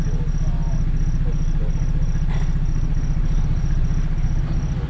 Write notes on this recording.
in convenience store, traffic sound, heavy motorcycle enthusiasts gather here to chat and take a break, Insect beeps, Binaural recordings, Sony PCM D100+ Soundman OKM II